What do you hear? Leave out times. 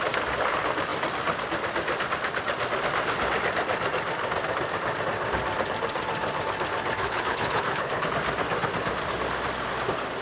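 Jenz HEM 593 Cobra truck-mounted drum chipper running under load as it chips branches and tree tops. A dense, continuous crackling and rattling sits over the engine.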